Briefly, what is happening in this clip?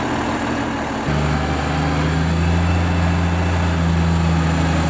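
JCB Fastrac 8250 tractor's diesel engine running steadily as the tractor drives, its note shifting in pitch a couple of times.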